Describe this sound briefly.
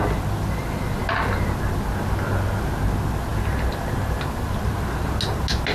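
Hands working wiring with a blue-handled hand tool: light rustling and handling noises.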